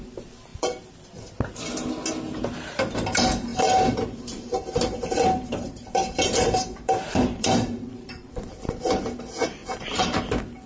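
Metal cooking pots clattering and knocking against the wire racks of a Bosch dishwasher as they are loaded, with a ringing note from the metal between the knocks.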